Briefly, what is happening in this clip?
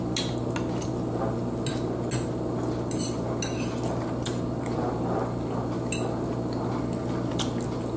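A metal fork clinking and scraping against a bowl while picking through pork neck bones: about ten light, scattered clinks over a low steady hum.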